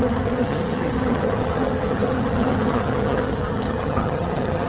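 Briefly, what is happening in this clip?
Honey bees buzzing in a steady hum over an open hive.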